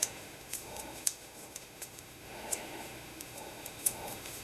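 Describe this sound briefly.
Irregular light clicks and taps of chopped green onion pieces being moved and dropped by hand onto a dry wok.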